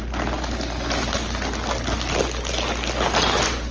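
Packaging crinkling and rustling in the hands in irregular bursts as a package is handled and opened, loudest about three and a half seconds in.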